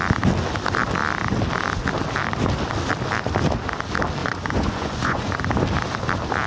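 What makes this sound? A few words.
footsteps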